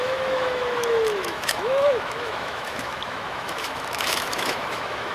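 River water rushing steadily over rocks. A faint drawn-out voice-like tone lasts about a second near the start, with a shorter one about two seconds in, and a few light clicks come in the second half.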